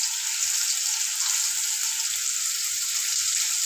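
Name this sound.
frying chicken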